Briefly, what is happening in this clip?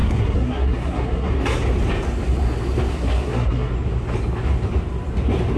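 Inside a Tobu 6050 series electric train running.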